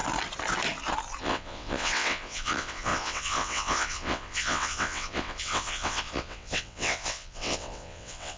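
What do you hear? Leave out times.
Thin balloon ice being bitten and chewed: a dense, continuous run of crisp cracks and crunches as the ice shell breaks between the teeth.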